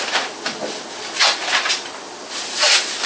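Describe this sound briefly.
Masking paper and plastic sheeting crinkling and rustling as a car body is masked off for paint, with many short sharp crackles and taps.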